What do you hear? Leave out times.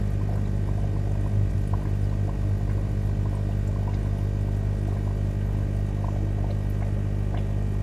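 Aquarium water bubbling and trickling over a steady low hum of the filter pump, with faint small clicks throughout.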